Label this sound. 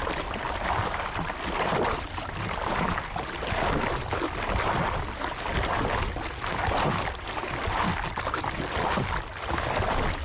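kayak paddling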